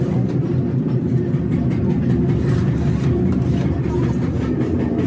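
Steady low mechanical rumble of machinery running, with one sharp knock near the start.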